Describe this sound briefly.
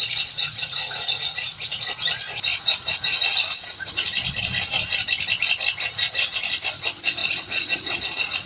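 Dense, continuous high-pitched chirping of small songbirds, many quick calls overlapping and repeating throughout.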